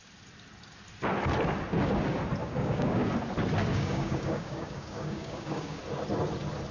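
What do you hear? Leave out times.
Steady rain falling during a thunderstorm.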